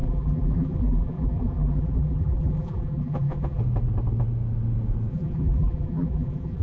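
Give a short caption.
Stage 2+ tuned R56 Mini John Cooper Works, its N14 1.6-litre turbocharged four-cylinder heard from inside the cabin. It drones low at light throttle.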